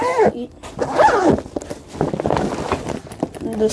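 Zipper on a Wilson tennis bag pocket being pulled, in a run of short rasping strokes, with the bag's fabric rustling as it is handled.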